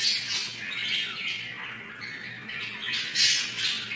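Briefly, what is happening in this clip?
Two budgerigars squabbling, giving a rapid, irregular string of harsh squawks.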